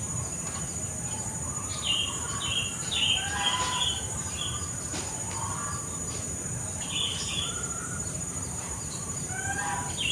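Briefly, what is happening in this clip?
Outdoor garden ambience: birds calling on and off over a steady high insect drone.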